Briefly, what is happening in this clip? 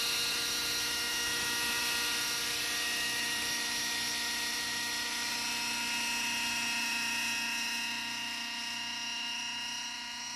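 Radio-controlled Schweizer 300 scale model helicopter flying, its motor and rotors making a steady whine at an even pitch.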